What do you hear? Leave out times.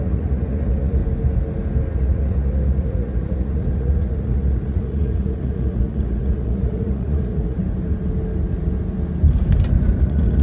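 Jet airliner's cabin during the landing roll: a steady deep engine and runway rumble, with the engines' whine sliding down in pitch.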